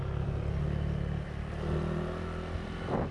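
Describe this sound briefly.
Yamaha Mio Sporty scooter's engine running while riding.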